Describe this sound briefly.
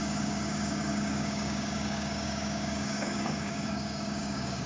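Heavy diesel engines of a Caterpillar excavator and a crawler dozer stuck in deep mud running steadily.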